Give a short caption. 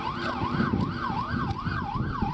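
Emergency-vehicle siren on the dashcam's audio.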